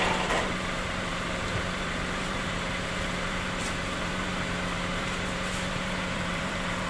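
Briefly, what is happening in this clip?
Spray-painting equipment running: a steady motor hum under a broad hiss of air.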